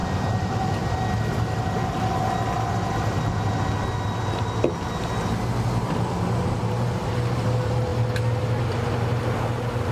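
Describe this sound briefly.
Yamaha outboard motor idling in reverse, backing the boat off its trailer: a steady low hum whose higher tone drifts in pitch.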